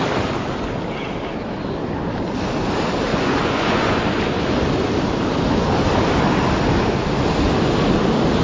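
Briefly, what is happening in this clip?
Ocean surf washing around the wading angler's legs, with wind buffeting the microphone.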